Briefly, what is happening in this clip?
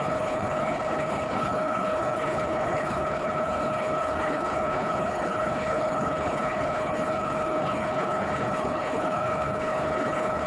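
Steady hum of a small fan motor with a constant high whine over a hiss, unchanging throughout.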